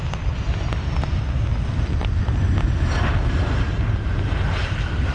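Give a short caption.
Avro RJ100 jet landing and rolling out, its four Honeywell LF507 turbofans giving a steady low rumble.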